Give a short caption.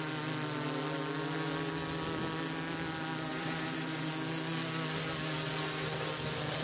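DJI S800 hexacopter's six electric motors and propellers running with a steady hum and high whine.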